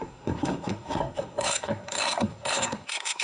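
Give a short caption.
Hand socket ratchet clicking as the battery terminal clamp nuts are loosened: irregular bursts of clicks.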